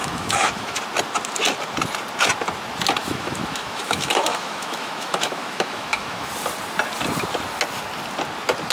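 Metal tube legs and hinges of a folding wood-topped table clicking and clanking as they are swung out and locked into place: a run of sharp knocks, the loudest a little after one and a half seconds in and again near the end.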